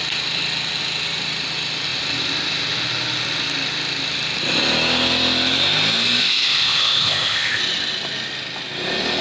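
Steady high-pitched cicada buzzing, with a motor vehicle passing about halfway through: its engine note swells and falls in pitch as it goes by. Two sharp clicks come near the start.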